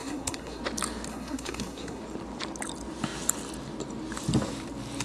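Close-up chewing and biting of a soft, untoasted Subway roast beef sub, with small wet mouth clicks throughout. A duller thump comes about four and a half seconds in, followed by a low, steady closed-mouth hum near the end.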